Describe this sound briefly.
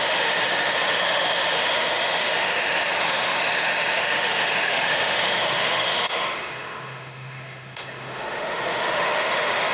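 Craft heat tool (embossing heat gun) blowing steadily, heat-drying a coat of crackle medium to touch dry.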